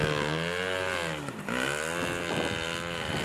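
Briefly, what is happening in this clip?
Small single-cylinder engine of a Baja SAE off-road buggy running under load, its revs rising and falling several times.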